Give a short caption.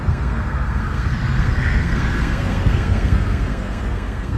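Outdoor ambience.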